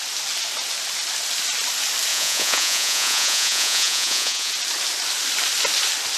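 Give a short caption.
A small waterfall trickling over a sandstone ledge and dripping into a shallow rock pool: a steady, rain-like hiss of splashing water with scattered small drips.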